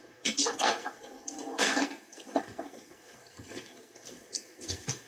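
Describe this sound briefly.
A shot on a tabletop mini pool table: the cue tip clicks the ball.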